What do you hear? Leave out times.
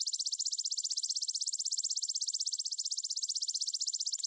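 Belalang raja (king grasshopper) calling in a fast, dense, unbroken high-pitched buzz made of very rapid pulses.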